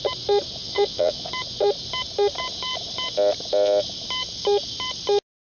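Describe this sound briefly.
Fisher F75 metal detector sounding a quick series of short target beeps at a few different pitches as its coil is swept over the ground, over a steady high hiss of crickets.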